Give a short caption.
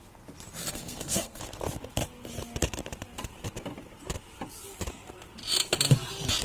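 Plastic TV stand leg being handled and fitted into the base of a flat-screen TV: a string of small plastic clicks and knocks.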